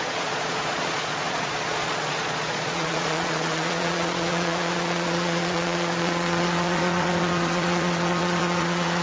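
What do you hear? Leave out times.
An Aviat Husky A-1C's four-cylinder engine and propeller, heard under a heavy rush of wind on an outside-mounted camera, the engine tone wavering through the approach.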